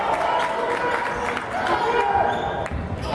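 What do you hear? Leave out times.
Basketball bouncing on a hardwood gym floor during play, with voices calling out, echoing through a large gym.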